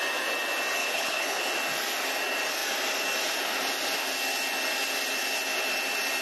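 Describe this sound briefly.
Machinery running.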